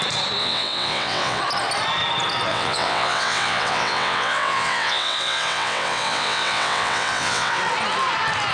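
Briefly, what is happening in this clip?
Busy indoor volleyball hall: many overlapping voices of players and spectators echoing in a large room, with the ball being struck and bouncing on the court and shoes squeaking.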